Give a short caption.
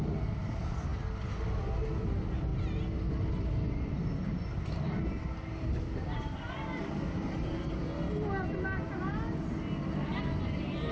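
Steady low rumble of wind buffeting the microphone of a camera mounted on a Slingshot ride capsule as it hangs and sways in the air.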